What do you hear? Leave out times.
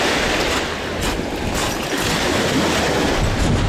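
Small lake waves slapping and splashing against a concrete breakwater, with wind buffeting the microphone in a heavy low rumble.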